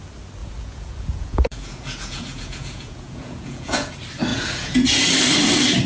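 A single low thump about a second in, then a toothbrush scrubbing teeth in short scratchy strokes, with a longer, louder stretch of brushing near the end.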